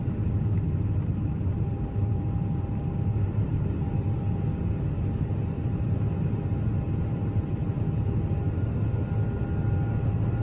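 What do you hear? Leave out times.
Cabin noise of a Boeing 777-300 in its climb after takeoff, heard inside the cabin from a forward window seat: a steady, deep roar of engines and rushing air, with a faint, even whine running through it.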